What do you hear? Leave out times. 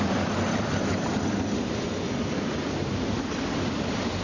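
Tram rolling along the rails: steady wheel and running-gear noise with a low motor hum, from a red Konstal 105N-series twin-car tram.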